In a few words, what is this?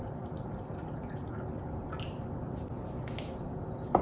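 tap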